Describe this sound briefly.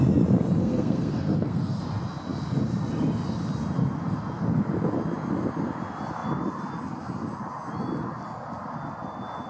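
A radio-controlled model airplane flying overhead.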